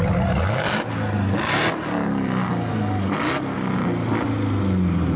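Car engine revving over a steady low engine note, its pitch rising quickly about half a second in, with a couple of brief, noisier surges later on.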